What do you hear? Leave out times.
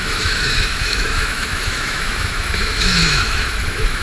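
Rushing, churning whitewater around a kayak running a river rapid, a steady noise without distinct events.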